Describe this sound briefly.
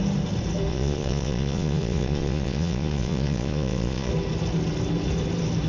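Arcade ticket-eater machine running steadily as it pulls in and counts a long strip of redemption tickets, a continuous motorised drone.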